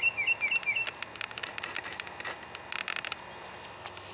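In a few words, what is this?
bird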